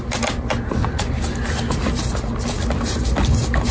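Scattered light clicks and ticks of a small precision screwdriver engaging and turning screws in a laptop's bottom case, with a soft knock about three and a half seconds in.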